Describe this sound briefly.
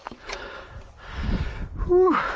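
A mountain biker breathing hard while riding.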